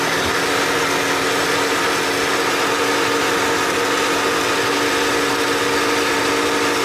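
Cuisinart SmartPower countertop blender running at one steady speed, its motor humming as it churns a thick smoothie of greens, fruit and yogurt. Extra juice has been added to the blend, and she reckons the blender is no longer straining.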